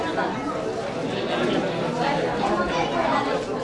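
Many people chatting at once in a hall, a steady murmur of overlapping voices from a seated audience.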